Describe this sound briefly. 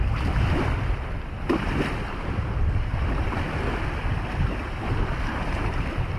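Wind buffeting the microphone: a steady, rumbling rush, heaviest in the low end, that rises and falls a little throughout.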